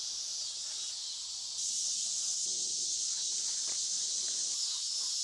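Steady, high-pitched chorus of insects droning in the surrounding trees, swelling slightly about one and a half seconds in.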